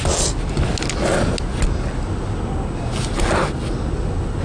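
Phone microphone rubbing and bumping against clothing, making irregular scuffs and rustles, with one sharp click about two seconds in.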